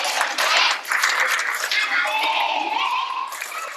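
A crowd of children clapping, then many young voices calling out together.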